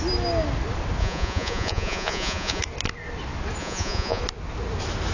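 Outdoor park ambience recorded on a phone: a steady low rumble, a few faint high bird calls, and several sharp clicks and knocks around the middle.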